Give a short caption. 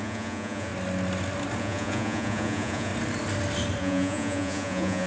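Caterpillar demolition excavator's diesel engine running under load, its note rising and falling as the hydraulic crusher works, with a steady whine above it. A few sharp cracks of concrete breaking.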